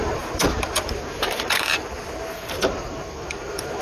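Metal clicks and clinks of a socket and small battery-terminal hardware being handled: a sharp click about half a second in, a few lighter ticks, and a short scraping rattle near the middle.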